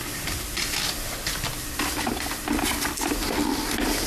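Handling noise from a plastic Blu-ray case and discs being picked up and moved: scattered small clicks, taps and rustles, with a sharper click about four seconds in.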